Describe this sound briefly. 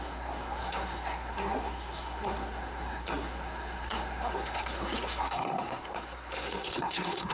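Steel safety chain clinking and rattling as it is handled and hooked onto a trailer hitch mount.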